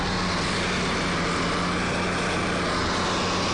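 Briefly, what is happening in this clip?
Vehicle engine idling with a low steady hum under a loud, even rushing noise, heard from inside a car's cabin in a blizzard.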